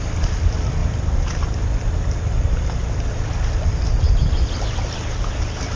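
Uneven low rumble of a sea breeze buffeting the camera microphone, with a faint hiss above it.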